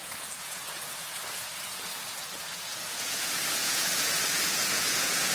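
Steady rush of falling water from a waterfall or stream, swelling about three seconds in to a louder, even roar that holds.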